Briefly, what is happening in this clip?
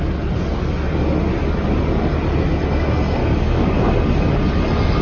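Steady low rumble of a moving vehicle with road noise, unchanging throughout.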